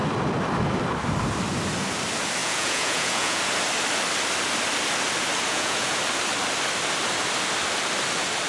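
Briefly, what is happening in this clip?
Road noise of a car driving on a narrow paved forest road, a steady low rumble of engine and tyres.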